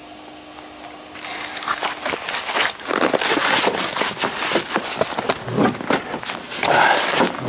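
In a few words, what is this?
snow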